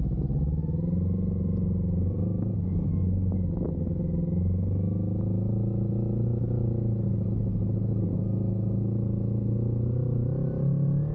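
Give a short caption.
Motorcycle engine running as the bike rides off and cruises, its note rising and falling several times with throttle and gear changes.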